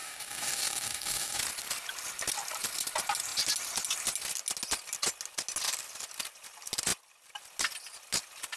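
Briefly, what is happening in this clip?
Thin plastic food bags crinkling and rustling, with a metal spoon clicking and scraping in a metal pot, as cooked vegetables are scooped and bagged; many short sharp clicks over a crackly hiss.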